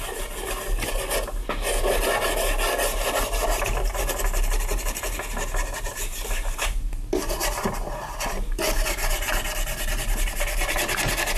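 Toothbrush bristles scrubbing fast back and forth over the plastic casing and speaker grille of a Panasonic cassette radio: a dry rubbing with two short breaks midway.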